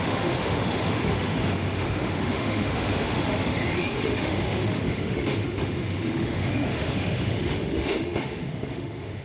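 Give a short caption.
A train passing close by on the rails.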